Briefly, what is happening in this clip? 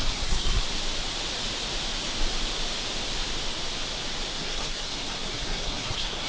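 Steady rushing outdoor noise of wind and rustling leaves in woodland, with a low rumble on the microphone that rises and falls.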